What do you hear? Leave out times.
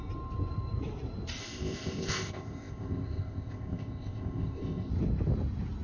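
Ex-BN EMD SD40-2 diesel locomotive sounding its horn in the grade-crossing pattern, long, long, short, long, over the rumble of its 16-cylinder two-stroke engine as it approaches and passes. After the last blast the engine sound drops away and the covered hopper cars roll by with clicking wheels.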